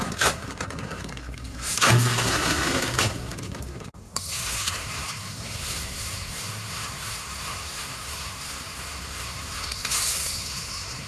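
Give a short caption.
Soil and small rocks shaken through a wooden-framed sifting screen onto a pile.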